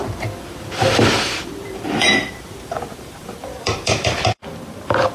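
Metal cooking pot and ladle clattering: a loud knock as the pot is set down, a short hiss, a single ringing clink a little over two seconds in, then a quick run of clinks near the end.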